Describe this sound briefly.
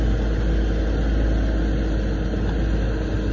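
Caterpillar 320D excavator's diesel engine running steadily, rising and easing with hydraulic load, with repeated sharp clanks and knocks from the bucket working broken concrete and rubble.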